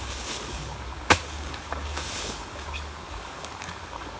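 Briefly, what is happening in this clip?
Hoe chopping into clay soil.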